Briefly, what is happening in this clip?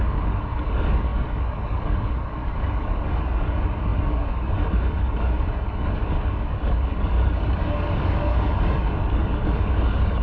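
Onboard sound of a motorcycle riding at steady speed: engine and wind noise blending into a continuous low rumble without breaks.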